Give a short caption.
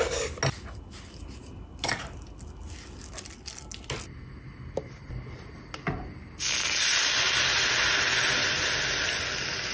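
Kitchen preparation sounds: sharp clinks of a container and spoon against glass and metal bowls, a brief crinkle of a spice packet, and a spoon working through chili paste.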